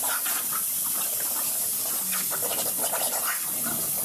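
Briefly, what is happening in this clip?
CNC plasma cutter torch cutting 3/16-inch steel plate: a loud, steady rushing hiss from the arc, with a low hum coming and going.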